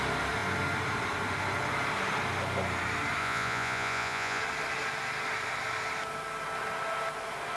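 Armoured military vehicles' engines running, a steady engine noise heard through the playback of the reacted video.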